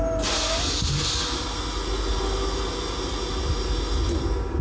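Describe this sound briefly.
Inside a Uetlibergbahn Be 520 railcar, a brief squeal.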